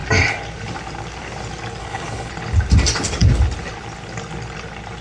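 Water sloshing and dripping in a bathtub as a wet puppy is lifted out, with two loud dull thumps about three seconds in.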